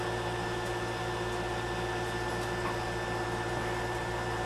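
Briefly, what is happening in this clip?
A steady machine hum made of several fixed tones, like a fan or appliance running in a small room.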